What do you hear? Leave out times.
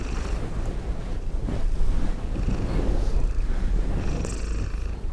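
Domestic cat purring steadily close to a binaural microphone.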